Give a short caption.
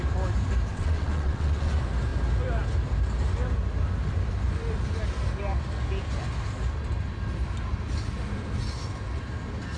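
BNSF freight locomotives passing close by.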